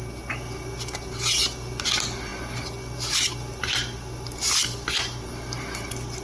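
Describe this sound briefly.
Trading cards being handled: cards slid off a stack in the hand and set down on a playmat.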